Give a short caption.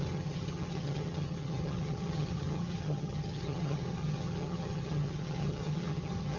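Tractor engine running steadily while pulling an in-line ripper through the field, a constant drone with a thinner steady higher tone above it.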